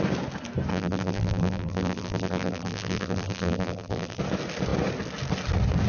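Aerial fireworks going off: shells bursting in deep booms, with dense crackling from the glittering stars between them. The heaviest booms come about a second in and again near the end.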